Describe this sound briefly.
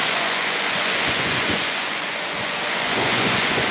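Torrential rain pouring down in a strong storm wind: a loud, steady rushing hiss.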